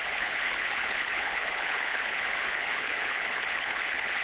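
Steady applause, an even wash of clapping greeting a guest's introduction.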